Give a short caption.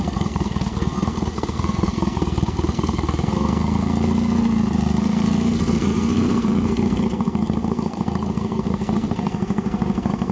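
Triumph Bonneville T140 parallel-twin motorcycle engine running at low speed as the bike is ridden slowly.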